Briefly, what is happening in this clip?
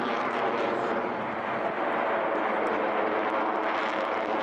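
Eurofighter Typhoon jet fighter's twin EJ200 turbofans, loud and continuous as the jet flies display manoeuvres overhead, with a swirling, phasing sweep in the tone as its distance and angle change.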